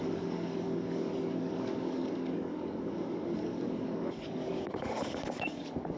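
A motor drones steadily at an even pitch. Near the end come several sharp clicks and knocks.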